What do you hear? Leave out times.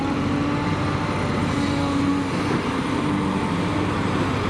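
Volvo EC210B excavator's diesel engine running under load as the machine digs, lifts and swings a bucket of frozen dirt, with a hydraulic whine that comes and goes.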